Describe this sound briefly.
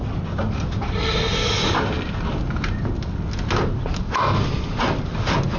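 Hands working an old car wiring loom loose from the chassis: irregular clicks, knocks and rustling of wires and connectors being pulled and handled.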